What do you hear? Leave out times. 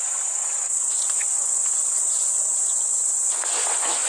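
Steady high-pitched chirring of crickets in summer grass, getting louder in steps, with faint rustling footsteps through the grass.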